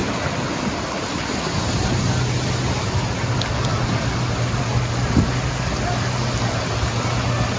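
Steady low engine hum over outdoor background noise, the hum setting in about two seconds in.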